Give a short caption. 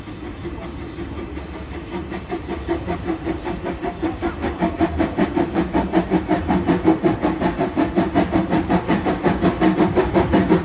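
1944 Peckett & Sons 0-6-0 saddle tank steam locomotive approaching and passing close by.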